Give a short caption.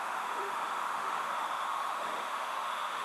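Steady hiss of model diesel locomotives running on the layout track, growing slightly louder as the train nears.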